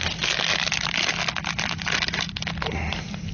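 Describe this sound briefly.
Plastic blister packaging of valve stem caps being torn and crinkled open by hand.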